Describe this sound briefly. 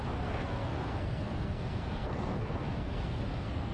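Small motorbike engine running while riding, with heavy wind rumble on the microphone.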